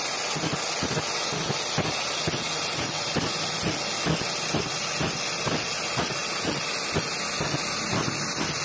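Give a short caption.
Grinder fitted with an old tile-cutting disc, grinding the teeth of a bandsaw blade: a steady, loud hissing grind with a quick, regular pulsing.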